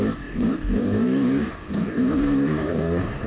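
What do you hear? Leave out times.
Yamaha YZ250 two-stroke dirt bike engine, freshly rebuilt top and bottom end, being ridden hard on a trail.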